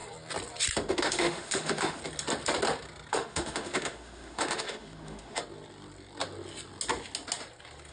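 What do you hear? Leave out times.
Two Beyblade Burst spinning tops, Mirage Fafnir and Choz Achilles, battling in a plastic stadium.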